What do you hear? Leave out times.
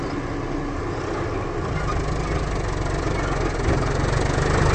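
Tractor diesel engines running steadily.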